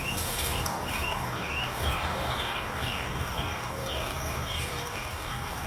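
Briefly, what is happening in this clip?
Summer outdoor ambience: a steady high-pitched insect drone and a constant run of short high chirps, over a soft rustling hiss as the yellow Labrador retriever noses through the blackberry brambles.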